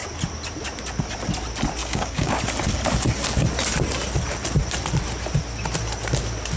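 Hoofbeats of horses walking on a dirt woodland trail scattered with dry leaves, a quick uneven run of steps that is loudest from about two to four seconds in.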